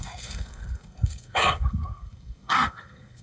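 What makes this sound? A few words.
dog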